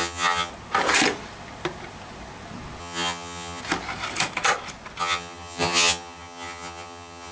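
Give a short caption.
Stiff plastic blister packaging being worked open by hand: irregular sharp crackles and clicks with a couple of short pauses. Later the plastic crinkles along with the cardboard backing and the drive's anti-static bag.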